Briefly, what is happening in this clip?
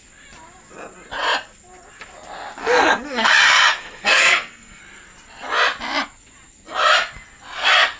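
Young scarlet macaws giving about a dozen short, harsh squawks in irregular succession.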